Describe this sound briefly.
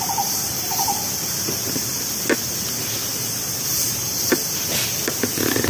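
Steady high insect buzzing of a tropical forest.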